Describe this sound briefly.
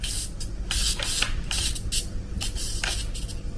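Micro RC crawler's tiny electric motor and gears whirring in short bursts as the throttle is blipped with the wheels off the ground.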